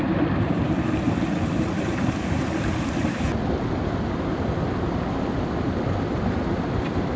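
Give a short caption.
Small stream rushing and splashing over rocks in a steady wash of water noise, its character changing abruptly a few times.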